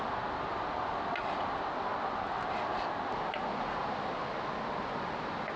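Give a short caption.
Kitchen knife cutting chanterelle mushrooms on a wooden cutting board.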